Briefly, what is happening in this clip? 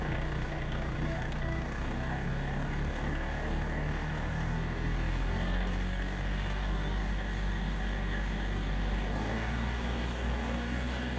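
John Deere 3025E compact tractor's three-cylinder diesel engine running near idle.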